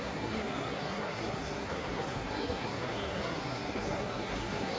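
Welding electrode production line running: a loud, steady, dense rattle and rumble of machinery and steel rods moving on the conveyor, with faint short high squeaks.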